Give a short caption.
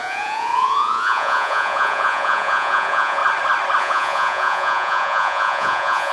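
Fire engine sirens.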